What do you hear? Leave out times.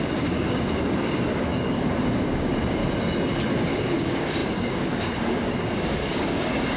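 Container freight train wagons rolling past close by: a loud, steady rumble of steel wheels on rail, with occasional clicks.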